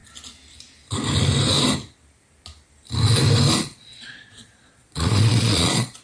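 A butter knife's blade drawn across a sharpening stone: three rasping strokes of just under a second each, about two seconds apart.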